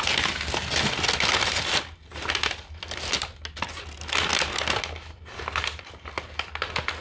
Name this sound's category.
Sound effects > Objects / House appliances